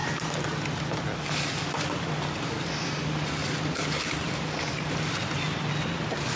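Outdoor background: a steady low hum with scattered light clicks and ticks.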